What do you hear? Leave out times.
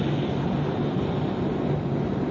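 Antique brass pressurized liquid-fuel blowtorch burning: the flame at the burner makes a steady, unbroken rushing hiss with a low rumble.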